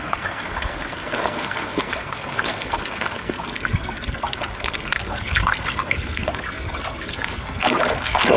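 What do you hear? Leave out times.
Shallow stream water trickling steadily.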